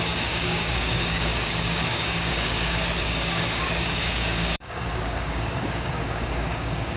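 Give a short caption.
Pot of santol in coconut milk simmering on the stove.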